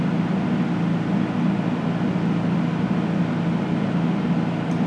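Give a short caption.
American Beauty 105-05 resistance soldering unit humming steadily while its large plier electrodes pass current through a board standoff, melting preformed solder rings into a fillet.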